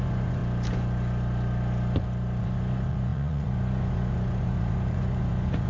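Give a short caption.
Small engine running steadily at constant speed, a low even drone.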